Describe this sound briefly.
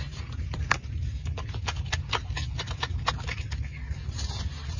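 Golden snub-nosed monkey eating fruit close to the microphone: scattered sharp clicks and smacks of chewing at irregular intervals over a steady low rumble.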